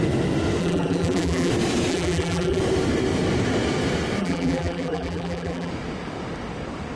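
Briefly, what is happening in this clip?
JR Central 211-series and 313-series electric multiple-unit train accelerating away from the platform, its wheels and motors running with a tone that climbs slowly in pitch.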